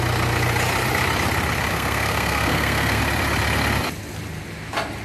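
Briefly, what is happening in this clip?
Mahindra 475 DI tractor's diesel engine running steadily as the tractor drives up onto a steel recovery-truck flatbed, with a few sharp knocks from the deck.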